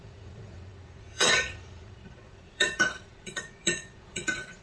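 A metal fork clinking against a china plate as it pulls cooked rabbit meat apart: one sharp clink about one and a half seconds in, then a quick run of about six lighter clinks.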